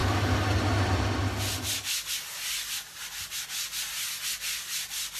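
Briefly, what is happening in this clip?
Steady low hum with a fan-like rush from a running kitchen appliance while the chicken filling cooks on the stove, with a few sharp clicks of a wooden spoon against the pot.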